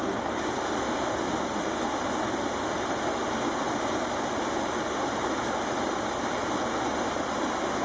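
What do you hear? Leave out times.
Mountain torrent rushing over rocks, a steady, even roar of white water.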